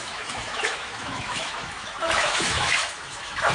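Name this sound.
wading footsteps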